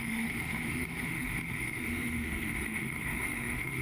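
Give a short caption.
Jet sprint boat's engine idling steadily, a rough low drone with a constant high whine, as the boat is brought onto its trailer.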